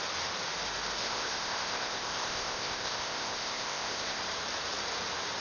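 A steady, even hiss like rushing water or rain, with no separate knocks, clicks or tones.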